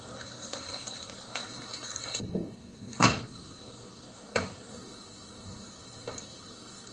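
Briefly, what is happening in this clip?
A spoon stirring a thick yogurt mixture with pasta shells and minced meat in a stainless steel pot, with a few sharp taps of utensils against the cookware.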